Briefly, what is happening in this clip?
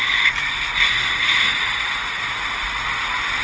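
Steady rush of airflow over the camera microphone of a paraglider in flight, with a couple of brief knocks late on.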